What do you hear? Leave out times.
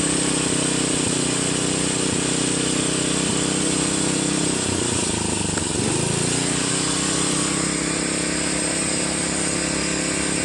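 Single-cylinder 10 hp Briggs & Stratton lawn tractor engine running on a newly fitted one-piece Flo-Jet carburetor.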